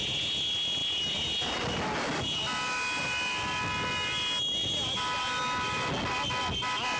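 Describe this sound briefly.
Several vehicle horns held and sounding together over loud, noisy commotion with voices.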